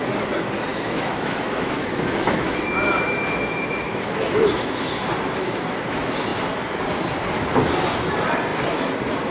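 Steady, dense din of a busy boxing gym, broken by a few sharp knocks and a brief high whine about three seconds in.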